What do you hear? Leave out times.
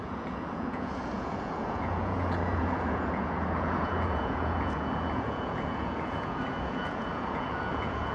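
Class 320 electric multiple unit pulling away and running off into the distance, its motor and wheel noise fading into a steady rumble.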